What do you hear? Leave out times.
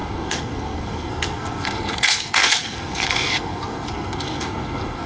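Sharp clacks of a rifle being handled in a ceremonial inspection.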